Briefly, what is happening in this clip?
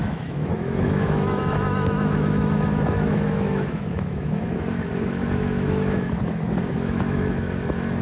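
Vehicle engine running steadily, its pitch rising and falling as it speeds up and slows down over rough ground.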